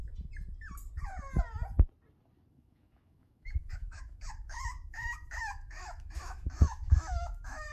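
Six-week-old toy poodle puppy yapping and whining in short high-pitched cries: a brief run about half a second in, then a steady string of them from about three and a half seconds in, with a few dull thumps. The puppy is taken to be angry ("you're so mad").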